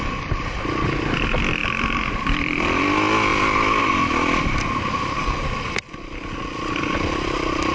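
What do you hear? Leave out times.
Yamaha dirt bike engine running under way on a trail, its revs rising and falling with the throttle.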